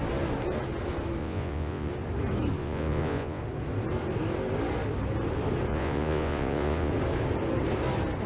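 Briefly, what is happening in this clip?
Dirt Super Late Model's V8 racing engine running hard, heard from inside the cockpit, its pitch rising and falling slightly as it works through the laps, with a steady high hiss over it.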